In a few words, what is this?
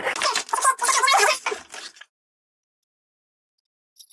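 packaging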